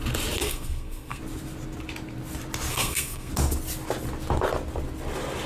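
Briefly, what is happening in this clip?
A sealed cardboard trading-card hobby box being opened by hand: a small knife slitting its plastic shrink wrap, with scattered sharp clicks, taps and crinkles of cardboard and plastic being handled.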